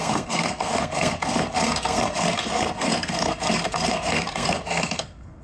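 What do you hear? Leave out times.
Pull-cord manual food chopper being yanked repeatedly.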